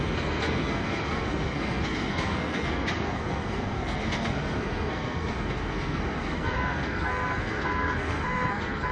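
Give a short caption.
R142A subway train running along elevated tracks as it pulls away: a steady rumble of wheels on rail with scattered clicks over the rail joints.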